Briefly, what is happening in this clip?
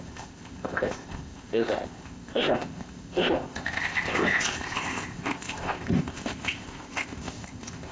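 Drinking an iced drink from a glass mug.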